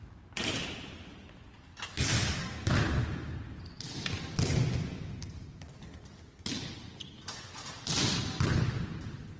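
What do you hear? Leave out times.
Volleyballs being struck in a passing and digging drill, sharp slaps of hands and forearms on the ball that echo around a large gymnasium.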